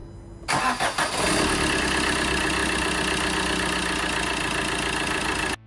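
Peugeot 1.3 HDi diesel engine starting: it cranks and catches about a second in, then runs steadily at idle to fill the injector leak-off test pots. The sound cuts off suddenly near the end.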